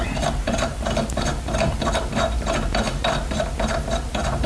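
Steel bolts of a bearing puller being spun in by hand against a spacer plate on a snowmobile bogie cheek: a steady run of light metallic ticks, about four a second.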